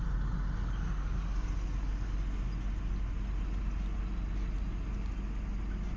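Steady engine and road rumble of a large vehicle, heard from inside its cab while it drives at speed on a highway.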